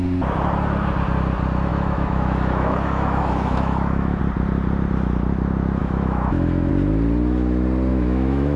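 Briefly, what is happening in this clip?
Triumph Speed Triple RS three-cylinder engine with a Scorpion titanium exhaust running at a steady low pitch while a car goes past.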